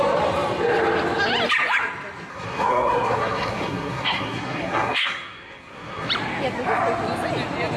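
A dog yipping in short, sharp barks, four times, over the murmur of voices in a large hall.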